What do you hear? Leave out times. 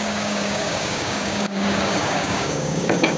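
Cordless drill motor running as it bores into pallet-wood slats, with a few light knocks of wood being handled.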